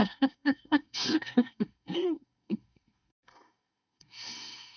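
A person laughing in quick repeated bursts that trail off over about three seconds, then a short breathy exhale about four seconds in.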